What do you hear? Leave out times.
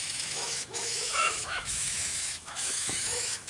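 Aerosol can of oven cleaner spraying onto cast iron stove parts.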